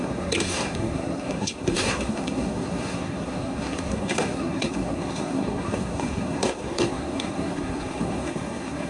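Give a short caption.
Metal spatula stirring and scraping crocodile meat in a steel wok, with about a dozen sharp, irregular knocks of the spatula on the pan. Steady sizzling of the meat frying runs underneath.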